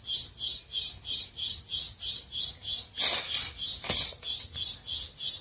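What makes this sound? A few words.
insect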